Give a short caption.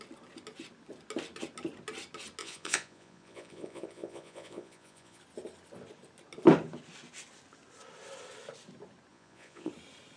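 Steel painting knife scraping and dabbing oil paint onto a painting panel in clusters of short, irregular strokes.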